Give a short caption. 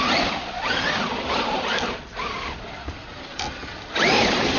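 Traxxas Unlimited Desert Racer RC truck's brushless electric motor whining up and down in pitch with repeated bursts of throttle, over a rushing noise of tyres on the ground.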